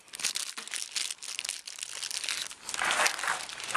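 Irregular crinkling and rustling, louder in the last second or so.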